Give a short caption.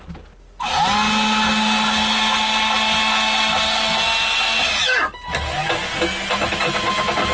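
12 V DC gear motors driving the T8 lead-screw actuators of a 3D-printed RC excavator's arm, boom and bucket, still ungreased.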